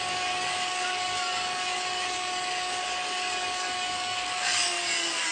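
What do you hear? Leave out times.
Electric power saw cutting through a plywood sheet, a steady whine over a hiss of sawing.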